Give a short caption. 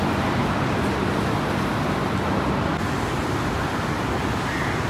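Steady city road traffic noise from cars passing on a wide road.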